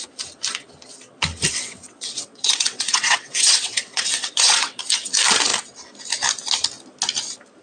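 Paper-and-foil wrapper of a baseball card pack being torn open by hand, a series of short crinkling rips and rustles. Two dull knocks near the start.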